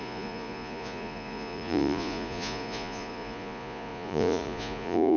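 Machine-room-less traction lift (ThyssenKrupp Evolution Blue, variable-frequency drive) running in its glass cab: a steady hum with thin, steady whining tones, the highest of which stops about three and a half seconds in. A short louder voice-like sound comes near the end.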